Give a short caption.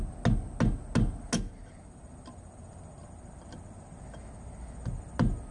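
A mallet tapping on pliers at a trailer wheel's spindle nut, driving a cotter pin home.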